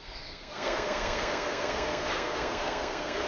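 Steady background hiss in a lecture hall, setting in about a second in after a brief near-quiet moment, with no distinct event in it.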